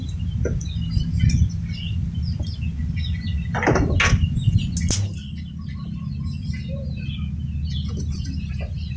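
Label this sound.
birds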